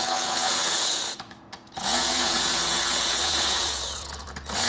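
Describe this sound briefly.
Cordless electric ratchet running in three long bursts, spinning bolts out of a BMW M54 VANOS unit, with short pauses between the bursts.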